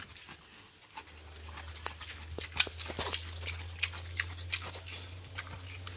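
Pet pig chewing raw pumpkin flesh: irregular wet crunches, snaps and smacking clicks of its jaws. A steady low hum runs underneath from about a second in.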